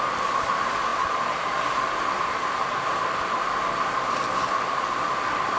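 Steady, unbroken background noise: an even hiss with a constant drone in it, no speech.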